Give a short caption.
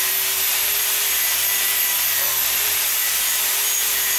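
Bosch angle grinder with an abrasive disc grinding the bevel of a steel knife blade.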